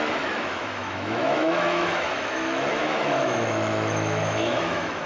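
Classic air-cooled Porsche 911's flat-six engine revving as the car pulls away at low speed. The engine pitch rises and falls several times.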